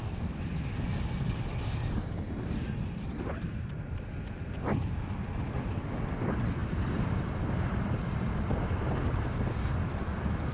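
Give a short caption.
Wind noise from the airflow of paraglider flight buffeting the camera microphone: a steady rumble strongest in the low end, with a few faint short gusts.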